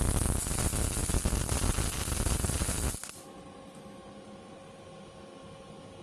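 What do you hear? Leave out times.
CO2 MIG welding with a Multipro MIG-MAG 250NF G-KR inverter welder fed by an external wire feeder: two runs of arc crackle.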